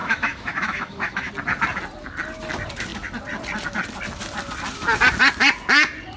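Domestic ducks quacking in quick runs, then a few loud, drawn-out quacks near the end from a duck that has just been caught and is being carried by hand: alarm calls.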